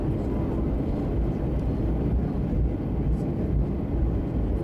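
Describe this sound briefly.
Steady low rumble inside the cabin of an Airbus A321 taxiing, its CFM engines running at taxi power.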